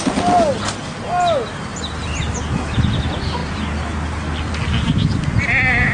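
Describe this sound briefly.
Farm animals calling.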